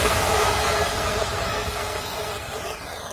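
Outro of a hardstyle track: after the last kick, a wash of noise fades out steadily with a swept effect falling in pitch.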